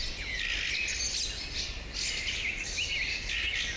Dawn Chorus recorded and from different device broadcasted for the Reveil 2020. Standing in the garden of the baroque priest house, near the church of saint Wenceslaw and cemetery. Windy, cold and occasionally showers.
Jihovýchod, Česká republika, May 2020